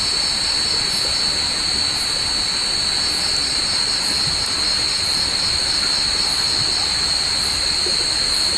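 Night chorus of crickets and other insects: a steady, high-pitched, overlapping trill, with one higher call repeating about once a second.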